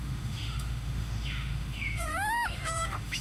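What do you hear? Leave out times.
Macaque calls: several high, pitched cries that rise and fall in pitch.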